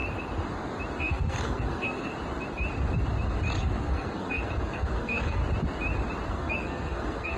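Chorus of spring peepers calling steadily from the swamp, short rising peeps at about three a second, with a low rumble of wind or handling on the phone's microphone.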